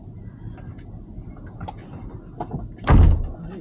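A van's front door slammed shut about three seconds in: one heavy thud, the loudest sound here. Small clicks and rustles come before it as someone climbs into the driver's seat.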